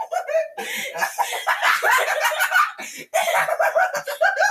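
Children laughing hard and loudly in high-pitched, breathless fits, with short breaks about a second in and again past three seconds.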